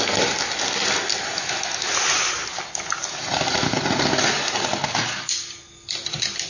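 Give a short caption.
Snap-off utility knife slicing through packing tape on a cardboard box.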